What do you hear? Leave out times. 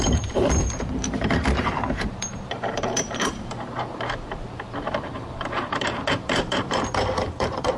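A long steel bolt clinking and scraping as it is slid through the metal hubs of small pneumatic hand-truck wheels and a wooden post, with scattered metal clicks and knocks.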